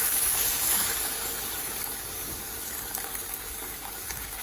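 Stock being poured through a wire-mesh strainer into a pan of vegetables: a steady splashing pour that gradually gets quieter.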